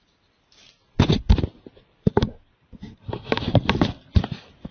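An irregular run of sharp knocks and clicks with short rustles between them, starting about a second in: handling noise close to the microphone.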